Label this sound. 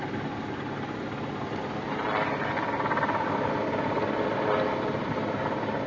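helicopter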